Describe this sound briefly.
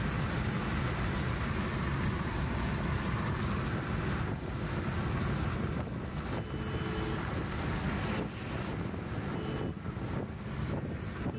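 Steady road and engine noise heard from inside a car's cabin while cruising at highway speed.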